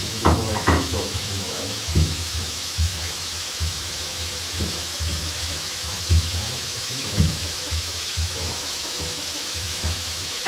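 A pestle grinding chillies and spices in a flat mortar, with scattered dull knocks, over a steady sizzle of oil frying.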